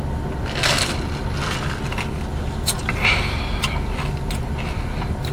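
Car air conditioning running with a steady low hum and hiss, under sips of an iced drink and chewing of frozen passion fruit bits, with a few small clicks and crunches.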